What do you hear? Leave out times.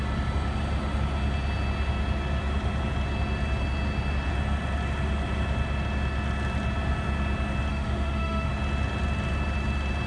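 Helicopter in flight, heard from on board: a loud, steady low drone with a constant high whine of several steady tones over it.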